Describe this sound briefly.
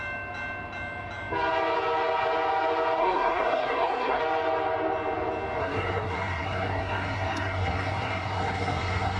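Canadian Pacific diesel locomotives sounding their horn in a run of blasts as they approach and pass, the last few blasts short.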